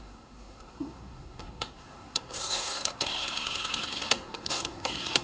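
Rotary dial of a candlestick telephone being turned and spinning back, a whirring mechanical rattle with a rapid run of even clicks. A few sharp single clicks come earlier and in between.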